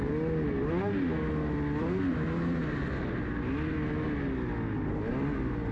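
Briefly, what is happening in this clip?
Ski-Doo 850 two-stroke snowmobile engine under way through deep snow.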